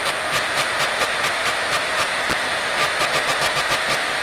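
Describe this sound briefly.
Drill press motor running steadily while a 16 mm drill bores a row of holes in a wooden board.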